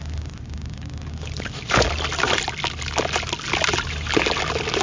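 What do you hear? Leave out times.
A dry sand-and-dirt ball crumbling in the hands and pouring into water in a plastic tub, a crackly trickle and splash in two spells.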